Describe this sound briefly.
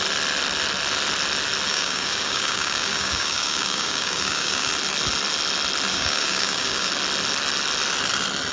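Electric tattoo machine buzzing steadily as it lines a tattoo on skin.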